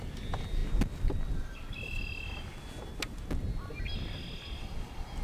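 Birds calling with short whistled notes, over a low wind rumble on the microphone. A few sharp clicks stand out, the loudest about a second in.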